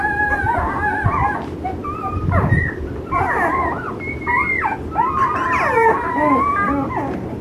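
Ten-day-old Alaskan malamute puppies whimpering, several high, thin cries at once that slide up and down in pitch, coming in bursts with short lulls between them.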